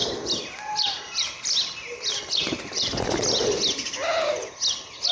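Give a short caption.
Birds chirping in a rapid, steady stream of short, high chirps.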